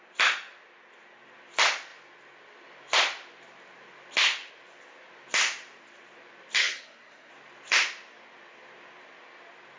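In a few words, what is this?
hand slap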